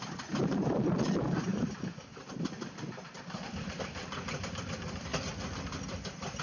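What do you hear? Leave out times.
Diesel engine of a Hyundai 220 hydraulic excavator running as it digs and loads dirt into a dump truck.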